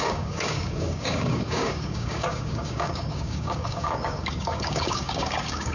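Engine oil trickling and dripping from a loosened spin-on oil filter into a plastic drain pan, with irregular clicks and taps as the filter is turned off by hand and taken away. A steady low hum runs underneath.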